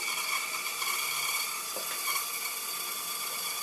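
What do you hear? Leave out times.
Bandsaw running and cutting a curve through a thick block of glued-up wooden slats: a steady machine whine with the rasp of the blade in the wood.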